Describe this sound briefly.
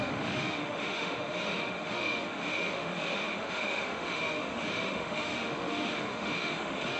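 Italian FS E.636 electric locomotive standing close by with its auxiliary machinery running.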